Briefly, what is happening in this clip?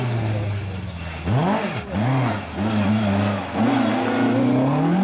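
Rally car engine heard from out of sight, revving up and down through gear changes.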